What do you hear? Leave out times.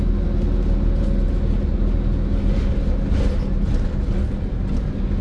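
Scania N230 bus's five-cylinder diesel engine running under way: a steady low rumble whose pitch drifts and steps down a few times as the bus changes speed and gear.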